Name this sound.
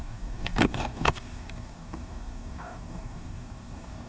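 knocks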